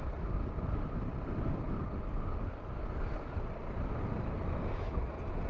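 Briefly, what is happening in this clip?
Motorcycle riding slowly, its engine running under steady wind noise on a helmet-mounted microphone.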